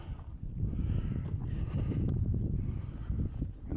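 Fat-tyre electric bike rolling over a rough trail: a low rumble full of irregular knocks and rattles, loudest about halfway through, with wind buffeting the microphone.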